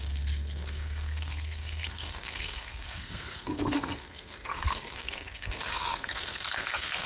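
Water: faint trickling and a few drips or small splashes, then a louder steady rush of running water near the end.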